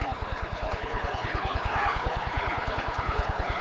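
Indistinct chatter from a football stadium crowd, with many distant voices over a steady, fast, low buzz.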